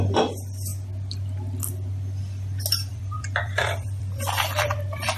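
Two sharp knocks just under half a second in, then a small wire whisk scraping and clinking against a plastic bowl as gram-flour batter is beaten with yogurt and water.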